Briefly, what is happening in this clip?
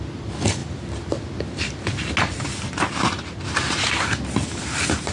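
Handling of an open plastic DVD case: a run of sharp clicks and knocks of the plastic.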